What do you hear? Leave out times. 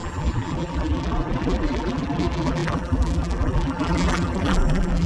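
A DAF truck's diesel engine running steadily, heard from inside the cab as the truck moves slowly through a yard.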